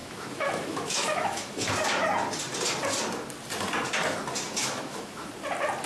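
Kakariki parakeets calling with short chattering calls in irregular bursts, about one every half second to a second.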